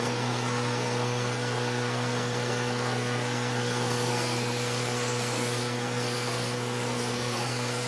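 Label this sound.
chain hoist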